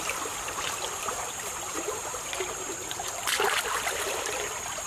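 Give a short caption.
Hands splashing and sloshing water while washing a raw whole chicken in a shallow stream, over the steady run of the stream. Several sharp splashes are scattered through it.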